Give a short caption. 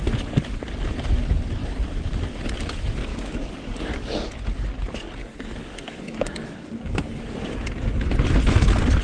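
Mountain bike riding over a dirt singletrack: tyres on dirt and leaf litter with the bike's rattles and clicks, and wind rumbling on the microphone.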